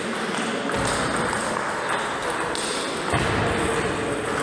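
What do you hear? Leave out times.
Table tennis rallies: repeated sharp clicks of the ball striking the paddles and the table, with people's voices talking in the background throughout.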